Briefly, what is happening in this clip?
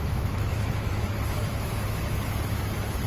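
City bus engine idling close by, a steady low rumble, over a constant hiss of water in the flooded street.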